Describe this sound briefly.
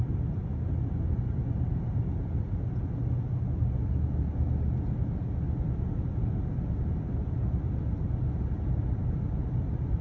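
Steady low rumble of a car driving at road speed, heard from inside the cabin, with engine and tyre noise and no changes.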